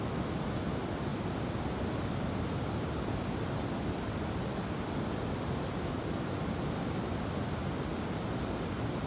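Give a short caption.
River water rushing over rapids and spilling down small waterfalls: a steady, unbroken rush of white water.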